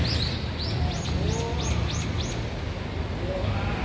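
A small songbird calling a run of about eight quick high notes, each sliding down in pitch, over the first two and a half seconds, with a low rumble on the microphone underneath.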